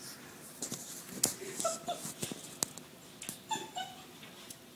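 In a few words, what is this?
puppy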